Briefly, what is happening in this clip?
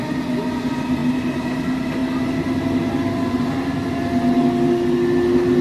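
Class 455 electric multiple unit heard from inside the carriage while running.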